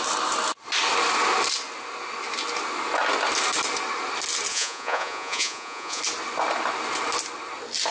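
Kernels of raw sweet corn pried off the cob by hand: irregular small snaps and clicks as kernels break free and drop onto a ceramic plate, with a brief break in the sound about half a second in.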